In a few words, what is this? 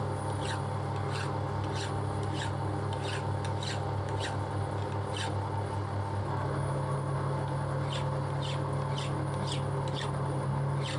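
lathe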